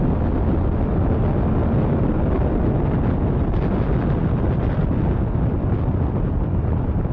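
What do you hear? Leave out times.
Moto Guzzi V100 Mandello's 1042 cc V-twin engine running at highway speed under heavy wind rush on the microphone.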